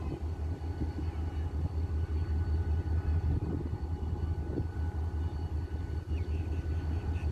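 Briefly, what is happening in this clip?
Diesel locomotive engines running: a steady low drone with a faint high whine above it, as a diesel-hauled passenger train rolls slowly in beside a standing locomotive.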